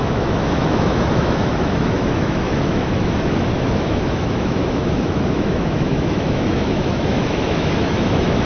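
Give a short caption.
Ocean waves washing against the shore in a steady rush of surf.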